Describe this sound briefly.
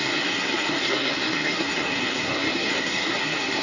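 Truck-mounted borewell drilling rig running while drilling a water well.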